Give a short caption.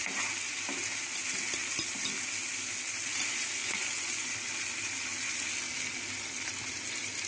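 Chicken frying in oil on a tawa (flat iron griddle), with a steady sizzle and a metal spatula scraping and clicking against the pan.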